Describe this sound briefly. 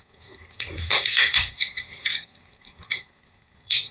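Clear plastic wrapper on a candy being handled and peeled open by hand.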